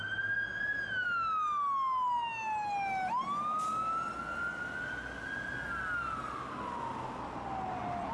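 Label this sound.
siren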